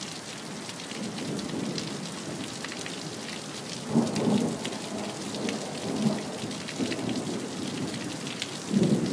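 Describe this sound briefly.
Steady rain falling during a thunderstorm, with thunder rumbling in repeated low waves.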